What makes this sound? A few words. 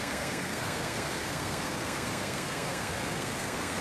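dam spillway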